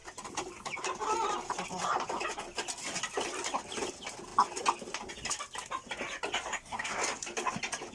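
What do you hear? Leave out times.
Chickens clucking and calling while they feed, with many small clicks of pecking at the feed trough.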